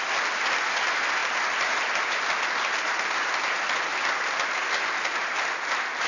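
Audience applauding steadily in a large hall, a dense even clapping sustained throughout.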